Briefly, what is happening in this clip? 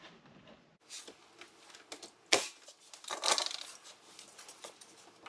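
Scattered sharp knocks and clicks from trim carpentry with a nail gun.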